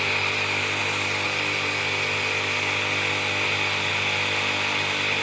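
Electric bench grinder with a sanding wheel running steadily, spinning freely: an even motor hum with a high whine above it.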